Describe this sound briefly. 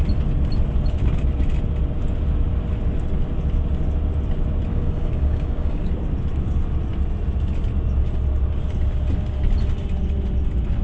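Steady low rumble of a motor vehicle running, with faint engine tones that drift slowly in pitch.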